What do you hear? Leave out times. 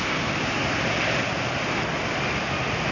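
Jet engine noise from a Boeing 747-400 freighter's four turbofans on final approach.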